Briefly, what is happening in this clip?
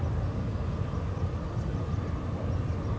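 Steady outdoor ambience: a low, even rumble with a few faint, short, high chirps scattered through it.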